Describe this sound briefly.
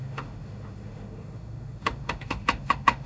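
Plastic rice paddle stirring rice and water in a saucepan: a few soft scattered taps.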